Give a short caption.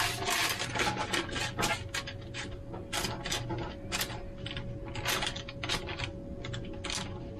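Bamboo skewers and food being handled on a metal baking tray.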